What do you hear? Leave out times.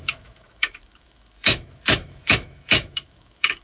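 Ball-peen hammer striking a steel drift in runs of three to five ringing metallic blows, with short pauses between runs. The blows are driving the old wooden handle stub out of the eye of a splitting maul head. The stub is held tight by its steel wedges and is only creeping out.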